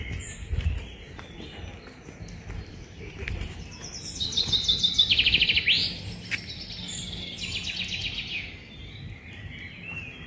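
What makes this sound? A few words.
bird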